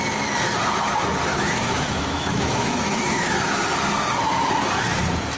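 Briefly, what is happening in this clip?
Cordless drill boring into timber with a large auger bit. The motor runs steadily under load, its whine dipping and rising in pitch as the bit bites.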